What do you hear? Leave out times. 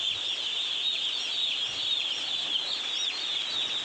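A large flock of day-old chicks peeping continuously: a dense, steady chorus of high, shrill cheeps.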